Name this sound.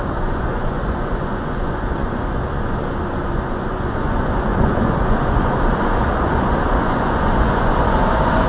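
car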